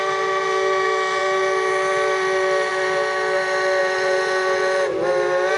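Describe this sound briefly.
Steam whistle of the Climax geared steam locomotive No. 9, blowing one long chime of several notes.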